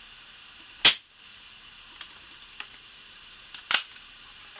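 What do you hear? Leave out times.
Daisy Powerline 880 multi-pump air rifle being worked through a test run after reassembly.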